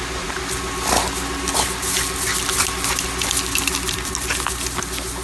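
A dog's claws clicking and scratching as it moves about, many small irregular ticks over a steady low hum.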